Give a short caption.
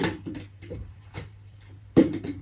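Plastic water bottle flipped and landing on a carpeted floor again and again.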